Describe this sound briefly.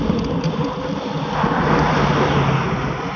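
Wind rushing over the microphone with wheels rolling on rough asphalt at speed, over a steady hum, dipping suddenly several times.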